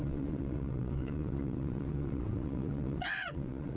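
Car cabin road and engine noise while driving: a steady low rumble. About three seconds in there is a brief high-pitched squeal with a curving pitch.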